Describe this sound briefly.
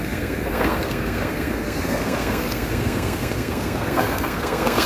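Small waves washing and breaking on a sandy shoreline, with wind buffeting the microphone.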